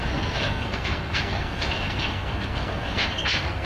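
Freight train wagons rolling over the rails: a low steady rumble with irregular clicks of wheels over rail joints and a few short, high squeaks.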